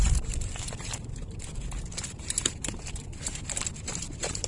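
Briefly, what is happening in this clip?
Rustling and crackling of a cast net being shaken out over a plastic basket, with many small clicks as the netting and its weighted lines move and fish drop into the basket.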